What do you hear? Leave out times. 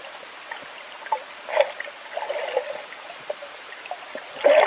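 Muffled underwater sound heard through a camera's waterproof housing.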